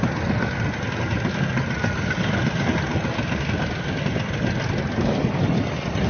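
Outboard motor of a small inflatable boat running steadily, with wind on the microphone. A short thump near the end.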